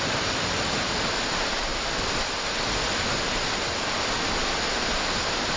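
Waterfall close by: a loud, steady rush of white water pouring over rock into a pool.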